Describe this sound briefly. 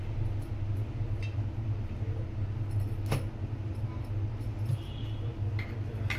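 Wooden rolling pin working a sheet of stiff dough on a stone board, with scattered light clicks and jingles of bangles over a steady low hum.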